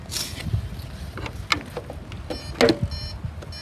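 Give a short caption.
Handling noise and small knocks as a battery is connected inside an electric RC model plane.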